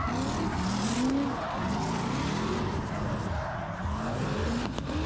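A drift car's engine revving hard, its pitch climbing again and again as the throttle is worked, over the hiss and squeal of tyres sliding on the track.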